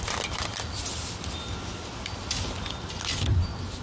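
Tarot cards being handled and drawn from the deck: light rustles and taps, then one louder thump about three and a half seconds in, over a steady low rumble.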